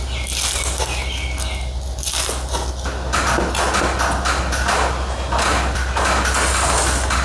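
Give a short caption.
Knife chopping scallion leaves on a wooden cutting board.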